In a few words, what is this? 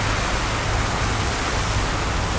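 rushing noise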